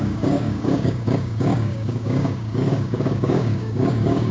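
Small drag-race motorcycle engine revved in quick repeated throttle blips, about two a second, during tuning for a hesitation off the line that the team has not yet traced.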